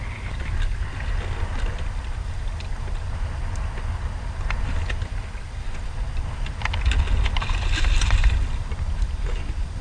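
Wind rumbling on the microphone and water sloshing at a kayak's side, with scattered knocks of gear against the hull. Near the end comes a louder splash as a fish thrashes in a landing net.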